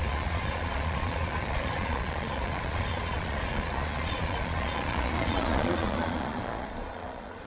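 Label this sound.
electric train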